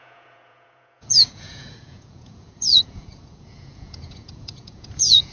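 A finch calling three times, each call a short, high, thin note that slides steeply down in pitch.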